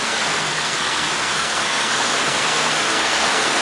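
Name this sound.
toy train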